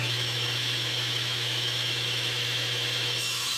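Table saw switched on and running with its blade tilted to 45 degrees, a steady motor hum under a high whine. A little over three seconds in, the blade begins cutting a small relief into a block of ABS plastic, adding a brighter hiss.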